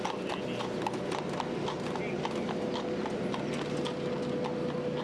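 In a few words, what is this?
horse hooves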